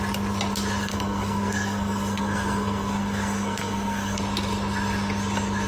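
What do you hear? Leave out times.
Small drum sample coffee roaster running with a steady hum. Scattered sharp pops of the beans in first crack mix with metal clinks of the sampling trier spoon.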